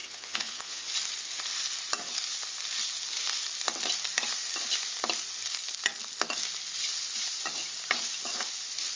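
Mashed boiled potato being stirred into frying onion and spice masala in an oiled wok. A spatula scrapes and knocks against the pan in irregular clicks over a steady frying sizzle.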